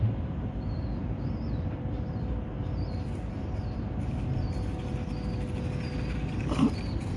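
Outdoor background of a steady low rumble, with a series of faint, short high chirps in the first half. One short, loud call or knock stands out about seven seconds in.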